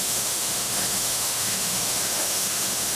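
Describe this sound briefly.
Beef steak skewers sizzling on a hot flat-top griddle: a loud, steady hiss.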